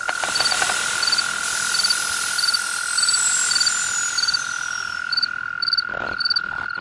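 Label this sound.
frog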